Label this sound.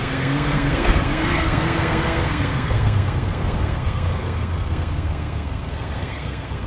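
tyre squeal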